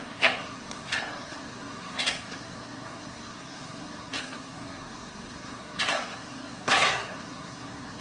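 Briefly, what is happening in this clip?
Engine of a pressure-washing rig running steadily.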